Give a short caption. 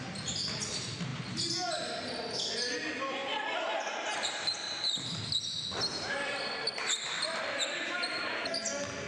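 A basketball dribbled and bouncing on a hardwood gym floor, mixed with players' voices calling out, all echoing in a large gym.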